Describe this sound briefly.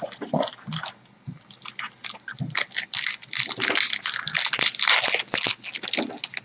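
Crinkling and crackling of a baseball-card pack wrapper and cards being handled.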